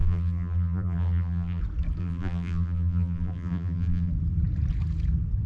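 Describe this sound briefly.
Kayak being paddled.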